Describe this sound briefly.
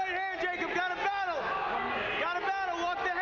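Several voices shouting over one another without a break: coaches and spectators calling out to the wrestlers during a wrestling match.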